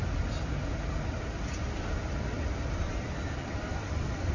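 Airport apron bus running, a low steady engine rumble as it moves across the apron.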